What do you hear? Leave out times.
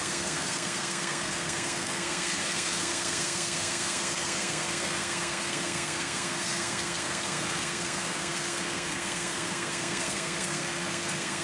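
Kitchen range hood fan running steadily: a constant hum under an even rushing hiss.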